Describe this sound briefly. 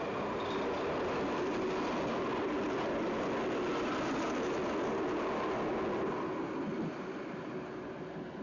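Nottingham Express Transit electric trams, an Alstom Citadis 302 among them, running past the platform: a steady rumble of wheels on rail that swells as one tram goes by, fades.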